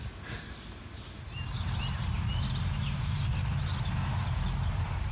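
Outdoor ambience: a steady low rumble that comes in about one and a half seconds in, with a few faint, short bird chirps.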